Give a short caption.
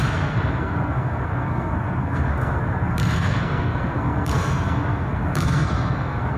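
Basketball bouncing on a hardwood gym floor.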